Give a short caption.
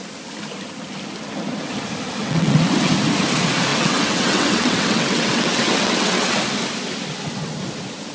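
Ocean surf: a quiet wash of water.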